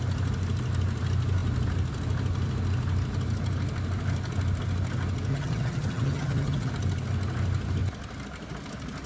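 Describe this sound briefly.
Both radial engines of a PBY Catalina running steadily, a deep drone heard from inside the cockpit, with the port engine on a newly fitted carburettor.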